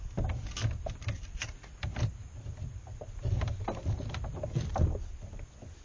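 Fishing gear handled in a plastic sit-on-top kayak: irregular clicks and knocks with uneven low bumps against the hull.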